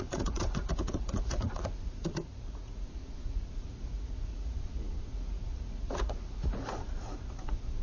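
Typing on a computer keyboard: a quick run of keystrokes for about two seconds, a couple more shortly after, then a few more keystrokes later on.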